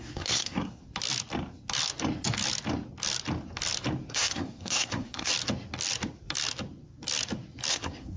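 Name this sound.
ratchet wrench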